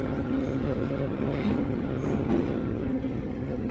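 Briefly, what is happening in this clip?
81-717.5P metro car running and braking into a station: the whine of its traction motors falls steadily in pitch.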